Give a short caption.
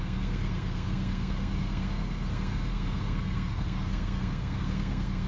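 Motorcycle engine running at a steady speed under way, with wind and road noise rushing over the helmet-mounted camera. The engine's pitch holds even, with no revving or gear changes.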